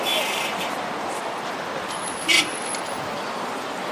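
Busy roadside street noise: steady traffic rumble with the background voices of a crowd. A brief, sharp, louder sound comes about two and a half seconds in.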